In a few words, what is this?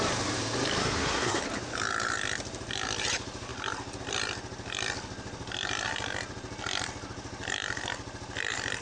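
pig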